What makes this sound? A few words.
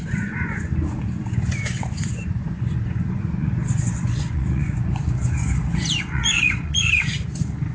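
birds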